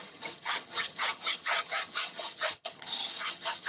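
Paintbrush scrubbing paint back and forth across a rough wooden tabletop, with quick, regular scratchy strokes at about three a second and a brief pause about three seconds in.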